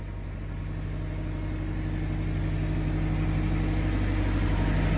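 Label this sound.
air compressor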